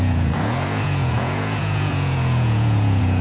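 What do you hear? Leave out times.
Kymco AK550i maxi-scooter's 550 cc two-cylinder engine, on its factory exhaust, running on the stand and blipped over and over.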